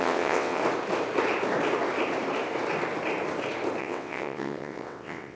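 Audience applauding, many hands clapping steadily, fading away about four and a half seconds in.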